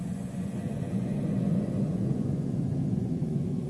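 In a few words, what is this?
rumble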